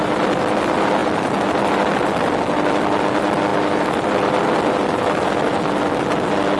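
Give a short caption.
Rotax 914 turbocharged four-cylinder engine and pusher propeller of a Tandem Dominator gyroplane running steadily in flight, its pitch shifting slightly now and then, with wind rushing past the open cockpit.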